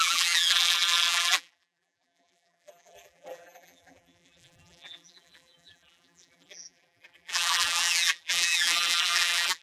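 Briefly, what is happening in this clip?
Cordless drill driving wood screws to fasten beech-whip rails to white ash poles. It runs in three spurts.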